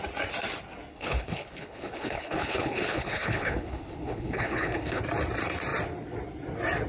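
Aluminium foil crinkling and rustling in bursts as it is handled around a half lime, with a few light knocks, the sharpest about a second in.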